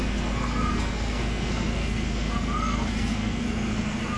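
Steady low drone of an idling engine, as from a parked truck or a generator beside the sound rigs. A short high call that rises and then falls sounds three times over it.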